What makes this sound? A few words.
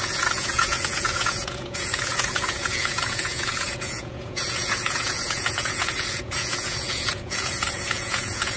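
spray paint can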